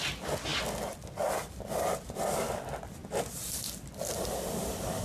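Pen scratching quickly over tracing paper laid on transfer paper, tracing a drawn design to transfer it. Faint short strokes come about two or three a second, evening out into a softer steady rub near the end.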